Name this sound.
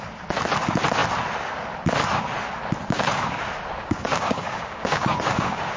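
fireworks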